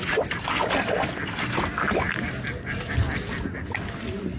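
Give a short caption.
Muddy water splashing and sloshing in a shallow drain as fish are grabbed at by hand.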